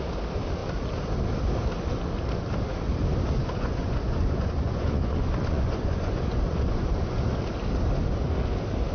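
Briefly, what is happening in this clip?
Strong wind buffeting the microphone over the steady wash of breaking waves and surf, a continuous low rumble with no distinct engine note.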